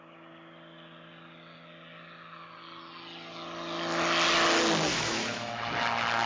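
Extra 300L aerobatic plane's piston engine and propeller droning as it comes in low, growing louder and peaking about four and a half seconds in as it passes close, with the pitch dropping. Near the end, the louder drone of a Cessna 337 Skymaster's twin propeller engines in another fly-by.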